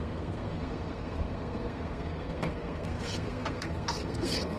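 Close-up eating sounds over a steady low background hum: one sharp knock about two and a half seconds in, as a drinking glass is set down on the table, then a few short wet clicks and smacks of chewing with the mouth.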